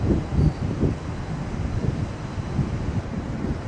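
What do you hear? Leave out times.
Wind buffeting a handheld camera's microphone in uneven low gusts over city street noise.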